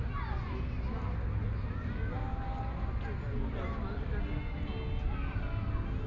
Bihu Park, Taipei City - Walk in the park
Walk in the park, Traffic Sound
Binaural recordings